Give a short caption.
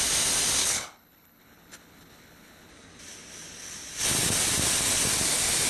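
Stovetop pressure cooker whistling: steam hisses loudly out from under the weight valve in three long bursts.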